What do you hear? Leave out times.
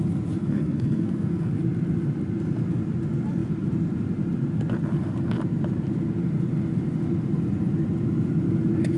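Airliner cabin noise: the steady low rumble of the jet engines and airflow heard from inside the passenger cabin.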